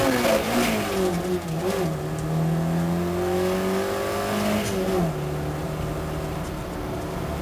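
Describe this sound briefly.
Sprint car's engine heard from inside the cabin while it is driven hard around a circuit. The pitch holds steady on the longer stretches and several times drops sharply and climbs again, with gear changes and braking for corners, over steady road and wind noise.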